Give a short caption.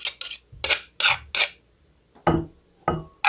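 A pot clattering against a ceramic bowl as ramen noodles and broth are tipped into the bowl.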